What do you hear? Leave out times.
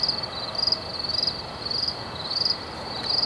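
Crickets chirping at night.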